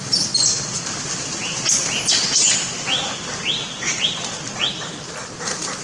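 Small birds calling: a few sharp, high chirps, then a run of four short calls about half a second apart.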